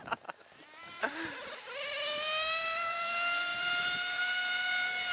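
Drag-modified OS .28 two-stroke nitro engine in a radio-controlled car at full throttle: a loud, high-pitched whine that starts about one and a half seconds in, climbs slightly in pitch as it holds, then drops and fades near the end.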